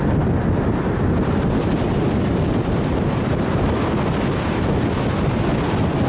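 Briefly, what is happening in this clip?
Steady wind rushing and buffeting over the microphone of a camera held out of a moving car's window, with the car's road noise underneath.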